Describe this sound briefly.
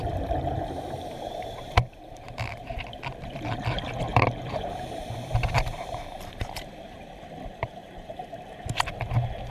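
Scuba divers breathing underwater, heard through a GoPro's waterproof housing.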